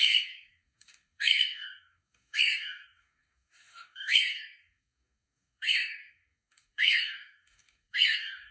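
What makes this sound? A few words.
cockatiel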